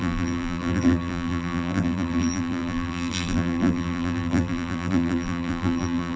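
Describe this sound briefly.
Electric commuter train running along the track, heard from inside the front car.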